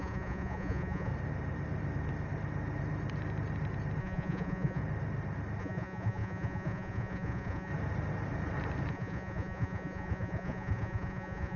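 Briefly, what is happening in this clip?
Cabin of a Mercedes-Benz Citaro C2 G articulated city bus while the bus runs: a steady low rumble with a thin, steady high whine over it.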